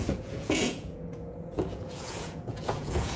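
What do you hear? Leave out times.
Gear being handled at close range.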